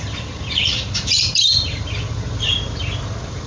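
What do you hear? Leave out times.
A pair of lutino peach-faced lovebirds chirping in short, shrill bursts.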